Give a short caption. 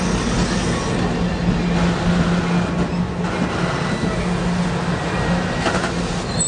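Amtrak Pacific Surfliner bilevel passenger coaches rolling slowly past, their wheels rumbling on the rails.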